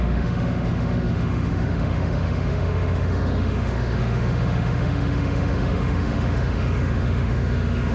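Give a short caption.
1960 John Deere 1010's four-cylinder pre-combustion diesel engine running steadily.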